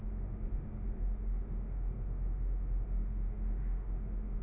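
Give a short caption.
Cabin sound of a 2016 VW Golf GTI Performance cruising steadily: a low, even drone from its 2.0-litre turbocharged four-cylinder mixed with tyre and road noise.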